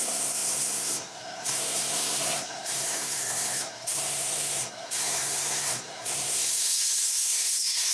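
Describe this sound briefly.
Pressure washer wand spraying water over and into an aluminium cylinder head, triggered on and off over and over.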